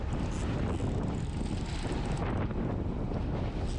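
Strong wind buffeting the microphone on a boat in stormy weather: a loud, steady rumble with no clear tones.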